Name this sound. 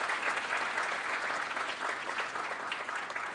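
audience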